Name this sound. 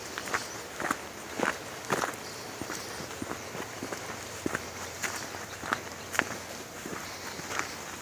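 footsteps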